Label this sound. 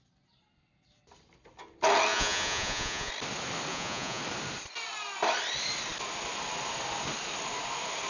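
chop saw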